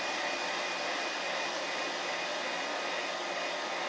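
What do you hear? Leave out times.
Hand-held hair dryer blowing steadily at close range, warming a freshly polish-coated resin statue piece.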